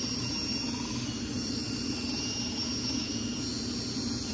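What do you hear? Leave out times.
NSK handheld belt grinder running steadily with a high whine, its 320-grit belt smoothing the fillets of a 17-4 PH stainless steel part.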